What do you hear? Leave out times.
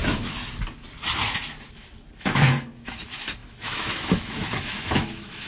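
Objects being moved around while someone rummages through a dumpster: irregular knocks and clatter, with stretches of rustling.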